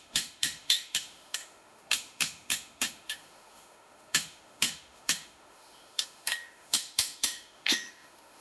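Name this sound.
wire brush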